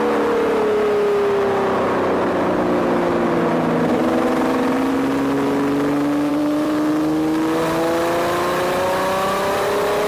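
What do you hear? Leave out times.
Ferrari 812 Superfast's naturally aspirated 6.5-litre V12 through a Novitec exhaust. It idles steadily.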